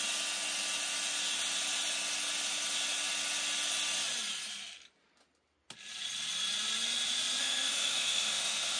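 Evolution 400 W power file (a small belt file sander) running at turned-down speed with a steady whine while its belt tracking is set. About four seconds in it is switched off and winds down to a stop; after a click a second or so later it starts again and whines back up to speed.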